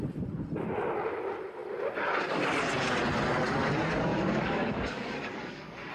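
Jet noise from a diamond formation of USAF Thunderbirds F-16 fighters passing overhead. It is a loud, rough roar that swells to its loudest about two and a half to four and a half seconds in and then eases off.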